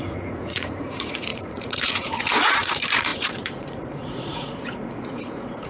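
Trading cards and a foil pack wrapper being handled: a few light clicks, then a crinkling, tearing rustle about two seconds in that lasts about a second and a half.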